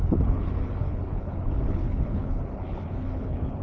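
A motorboat's engine running steadily with a low, even drone.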